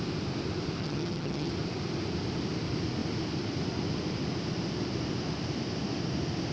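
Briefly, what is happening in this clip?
Steady rush of a heavy flow of river water pouring over a weir and churning at its foot.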